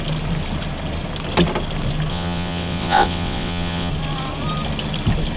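Heavy rain falling steadily on a small open boat, with a low steady hum from the idling outboard beneath it. Two sharp knocks come about a second and a half apart.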